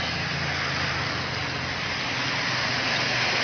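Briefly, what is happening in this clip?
Road traffic on a wet road: tyres hissing through standing water as cars pass.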